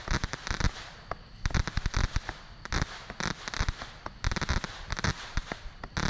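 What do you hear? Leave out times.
T-Sky Fireworks Jewel Strike 100-shot, 200-gram cake firing: a rapid non-stop string of shots with crackling bursts.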